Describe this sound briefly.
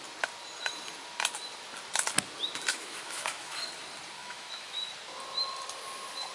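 German shepherd chewing a piece of raw chicken.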